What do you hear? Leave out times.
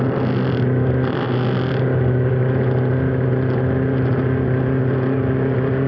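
Honda CB450 Black Bomber's parallel-twin engine idling steadily.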